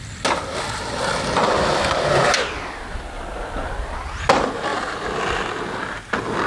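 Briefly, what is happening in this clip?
Skateboard wheels rolling on concrete.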